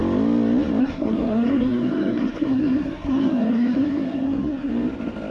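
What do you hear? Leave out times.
Enduro dirt bike engine revving up and down over and over, throttle opening and closing as the bike works along a rough trail, with occasional short knocks from the bike.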